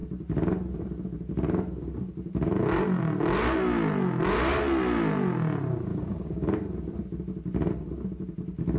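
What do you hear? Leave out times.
Kawasaki Ninja 250 FI's parallel-twin engine through a Pro Liner aftermarket slip-on exhaust, idling steadily.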